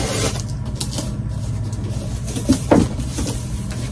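Box cutter slicing the packing tape on a cardboard box, with cardboard scraping and rustling as the flaps are worked open, and one sharp, loud crack of cardboard just under three seconds in. A steady low hum sits underneath.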